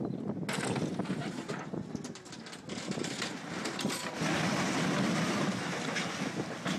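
An earthquake-damaged building's rooftop structure and parapet collapsing during demolition: crashing, crumbling masonry with many scattered knocks. It starts about half a second in and grows louder about four and a half seconds in.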